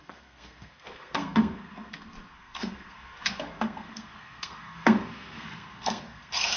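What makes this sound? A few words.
power tool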